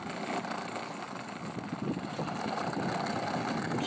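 Battery-powered ride-on toy ATV driving over asphalt: its electric drive motor whirring and hard plastic wheels rolling, getting louder toward the end.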